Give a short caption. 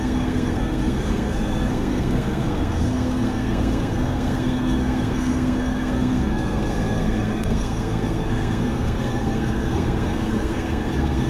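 Steady road and engine rumble inside a car cruising on a motorway, as picked up by a dashcam.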